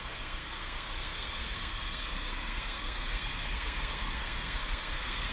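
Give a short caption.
Go-kart engine running hard at racing speed, mixed with heavy wind rush on the onboard microphone.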